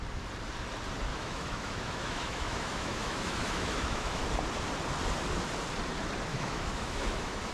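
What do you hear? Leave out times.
Steady wash of ocean surf breaking against jetty rocks, with wind rumbling on the microphone.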